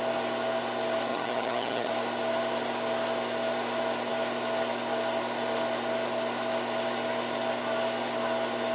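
Steady electrical hum with a thin higher whine above it, unchanging throughout.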